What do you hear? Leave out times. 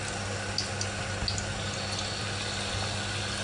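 Ariyatharam, small jaggery rice-flour dough cakes, deep-frying in hot oil: a steady bubbling sizzle with scattered small pops and crackles, over a steady low hum.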